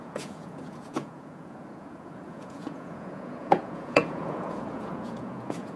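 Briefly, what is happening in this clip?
Large hollow plastic chess pieces being lifted and set down on a vinyl mat.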